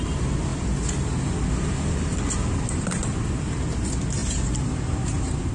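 Scissors snipping through a thin white sheet as a circle is cut out: a few short, light clicks, the sharpest about halfway through, over a steady low rumble.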